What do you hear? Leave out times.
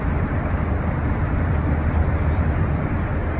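Steady outdoor ambience of distant road traffic rumbling.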